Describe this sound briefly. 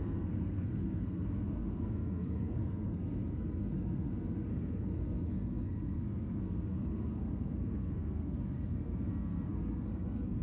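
Boeing 737-900ER's CFM56-7B jet engines heard from inside the cabin over the wing.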